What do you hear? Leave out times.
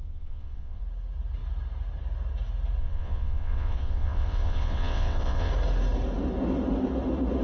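British Rail Class 52 'Western' diesel-hydraulic locomotive with its train.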